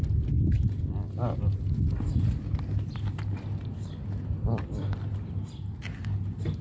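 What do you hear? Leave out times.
Canada geese giving a few short calls at intervals, with scattered clicks over a steady low rumble.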